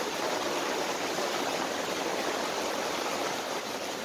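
Heavy rain pouring down in a downpour, an even, loud hiss.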